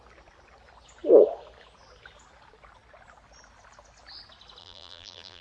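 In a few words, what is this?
moose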